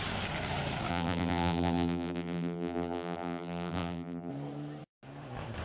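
Mitsubishi Lancer Evolution rally car's turbocharged four-cylinder engine accelerating hard towards the camera. The engine note climbs through a gear, breaks for a quick upshift about four seconds in, and climbs again before the sound cuts out abruptly for a moment.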